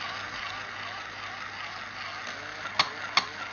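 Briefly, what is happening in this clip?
Masudaya battery-operated barking plush dog toy running.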